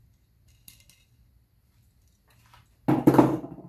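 A few faint clicks of metal parts being handled, then about three seconds in a sudden loud clunk and rattle of a metal part against the wooden workbench, dying away within about half a second.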